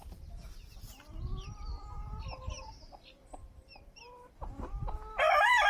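Chickens clucking softly, then a rooster crows loudly near the end in one long call that wavers in pitch.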